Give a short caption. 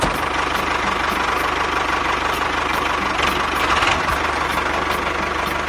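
Tractor engine running steadily with a knocking chug. It starts suddenly and cuts off suddenly.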